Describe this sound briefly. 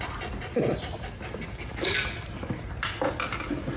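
An animal's quick panting breaths mixed with scattered short knocks and clicks.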